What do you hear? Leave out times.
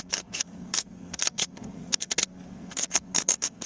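Electric arc welding: a steady buzz with many sharp crackles and pops.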